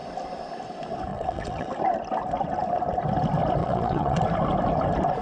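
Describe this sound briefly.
Underwater sound picked up by a submerged camera.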